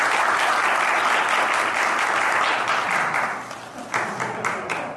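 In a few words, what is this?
applause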